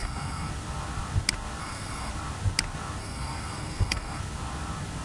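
Four sharp computer mouse clicks, about a second and a quarter apart, over a faint low room hum.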